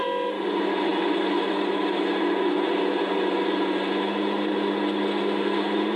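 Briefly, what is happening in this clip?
Komatsu PC650-5 excavator's diesel engine working under load as it digs a bucket of dirt and loads a dump truck.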